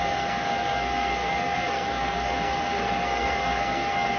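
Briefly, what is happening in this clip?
Anycubic Kobra 2 Max 3D printer's cooling fans running steadily with a steady whine, the print head standing still during a pause in the auto-level routine.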